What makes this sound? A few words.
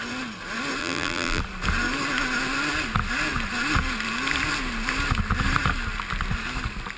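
ATV engine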